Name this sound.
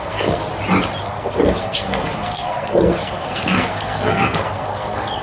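pig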